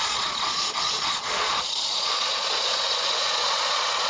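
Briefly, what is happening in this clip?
A carbide turning tool cutting inside a spinning wooden box on a wood lathe: a steady scraping hiss as the cracked wood comes off as dust rather than shavings.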